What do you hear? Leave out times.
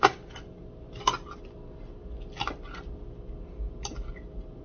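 Metal fork clicking against a plate as a piece of fried fish is cut with the fork's edge.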